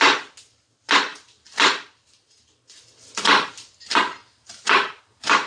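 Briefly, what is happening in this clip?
Kitchen knife chopping an onion: eight separate sharp chops, unevenly spaced.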